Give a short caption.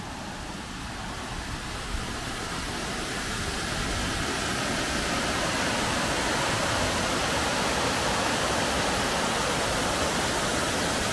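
White water pouring over a small weir and rushing down a stream.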